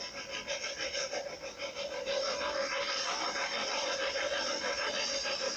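Snowdon Mountain Railway rack steam locomotive No. 4 working uphill, pushing its carriage, with a quick regular chuff of exhaust beats that grows louder.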